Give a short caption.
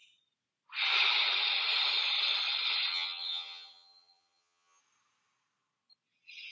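A man taking maximal deep breaths.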